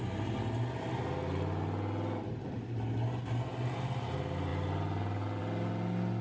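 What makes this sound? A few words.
car engine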